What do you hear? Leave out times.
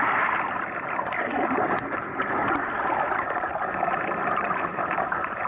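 Underwater sound picked up by a camera below the surface.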